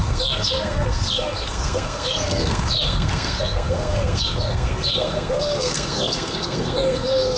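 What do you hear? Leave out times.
Small garden birds chirping busily.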